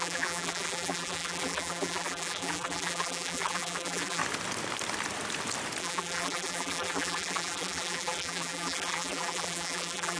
Wallstreet, CO, USA - Rain Falling on Collapsed Widowmaker...
Rain falling on burnt/collapsed pine six years after the Fourmile Canyon Forest Fire of September 2016
Recorded with a pair of DPA4060s and a Marantz PMD661.